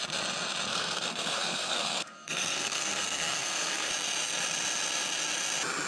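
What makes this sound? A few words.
welder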